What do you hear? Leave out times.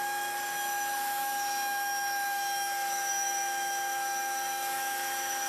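CNC router spindle driving a large carbide surfacing bit as it planes a mesquite-and-epoxy slab: a steady high whine over the hiss of the cut and the dust extraction.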